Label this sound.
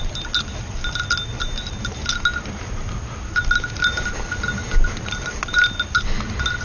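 dog bell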